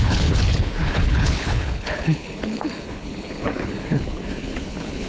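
Wind buffeting the microphone of a camera on a mountain biker riding a dirt trail, with the low rumble of the bike rolling over the ground. The rumble is heaviest for the first second and a half, then eases, with a few light knocks.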